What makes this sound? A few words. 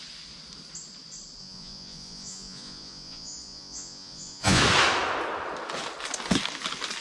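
shotgun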